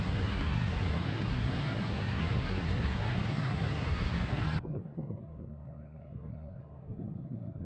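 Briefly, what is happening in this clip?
Loud, steady in-flight noise of a propeller aircraft heard from aboard a chase plane: a low engine and propeller hum under a rushing hiss of airflow.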